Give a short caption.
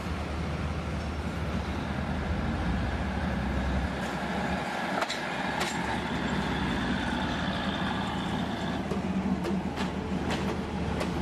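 Diesel railcar train running slowly along a station track, its engine droning steadily while the wheels click over the rail joints.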